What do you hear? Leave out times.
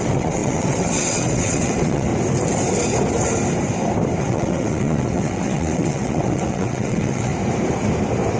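Passenger train led by a diesel locomotive passing close by.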